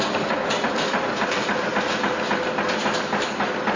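Z94-4C automatic wire nail making machine running, its strokes making a steady, rapid clatter of knocks, several a second, over a steady hum.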